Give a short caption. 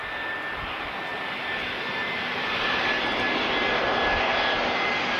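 Jet engines of a twin-engine narrow-body airliner on final approach with gear down, passing low overhead.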